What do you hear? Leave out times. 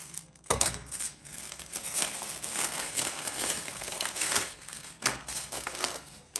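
Plastic poly mailer bags crinkling and rustling as a parcel is cut open with scissors and the plastic packets inside are handled and unwrapped, with a few sharp clicks and taps among the rustling.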